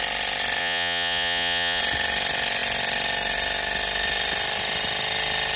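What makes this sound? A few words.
Stirling engine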